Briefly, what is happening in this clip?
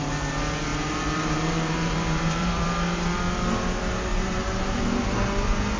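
A Spec Miata race car's four-cylinder engine running hard at high revs.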